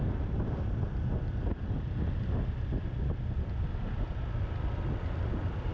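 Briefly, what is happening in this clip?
Wind rushing and buffeting over the microphone of a moving motorcycle: a steady, loud low rumble with no clear engine note above it.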